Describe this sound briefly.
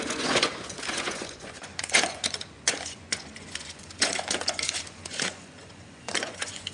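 Metal parts of an air compressor clinking and clattering as they are handled, with quieter scattered clicks afterwards.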